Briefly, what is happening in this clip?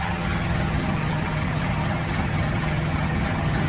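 Workbench room tone: a steady low hum, with a few light knocks and clicks of handling.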